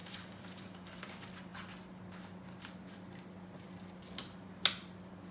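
A lacquered wooden Montecristo cigar box being handled: faint paper rustling and light taps, then the lid knocks shut with a sharp wooden clack about four and a half seconds in. A low steady hum runs underneath.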